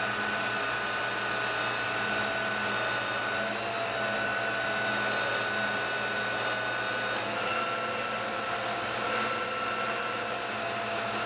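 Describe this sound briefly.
Engine and PTO-driven hydraulic system of a Dodge 5500 bucket truck running while its ETI aerial boom is worked, giving a steady mechanical whine. The pitch shifts up and down a few times as boom functions are engaged and released.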